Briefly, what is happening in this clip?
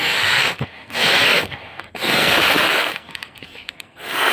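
A foil balloon being blown up by mouth.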